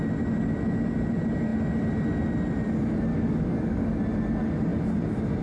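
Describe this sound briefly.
Steady cabin noise of an Airbus A320 on approach, heard from a seat by the wing: jet engine and airflow noise with a low drone, and faint thin whines that drift a little in pitch.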